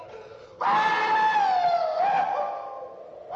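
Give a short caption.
A man whooping and hollering cowboy-style while riding a falling bomb: three long, high yells.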